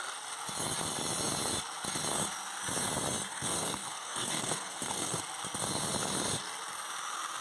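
Angle grinder with a grinding disc dressing down a freshly welded stick-electrode bead. The grinding comes in surges about twice a second for some six seconds, then gives way to a fainter steady hiss.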